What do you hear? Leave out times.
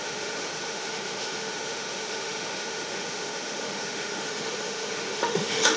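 A metal spoon knocking and scraping against a stainless steel saucepan.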